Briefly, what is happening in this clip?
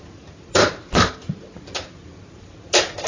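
Slide-primed, magazine-fed Nerf blaster being primed and fired again and again: sharp plastic clacks, many in pairs, with short gaps between them.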